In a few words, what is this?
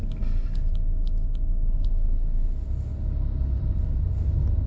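car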